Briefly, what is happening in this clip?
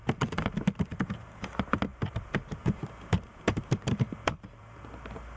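Computer keyboard typing.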